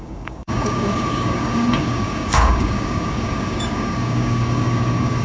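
Book sterilizer running: a steady machine hum with a thin high whine, starting just under half a second in, with one sharp click about two seconds in.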